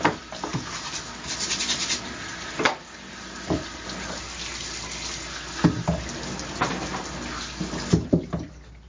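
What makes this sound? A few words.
running water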